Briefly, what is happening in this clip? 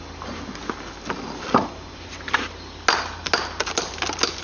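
Brick axe striking a reclaimed glazed brick, chipping old lime mortar off it so the brick can be reused.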